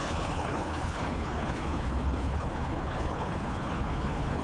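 Steady city street traffic noise: a continuous low rumble of passing road vehicles with no single event standing out.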